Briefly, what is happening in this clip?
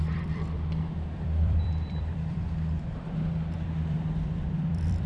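A low, steady mechanical hum.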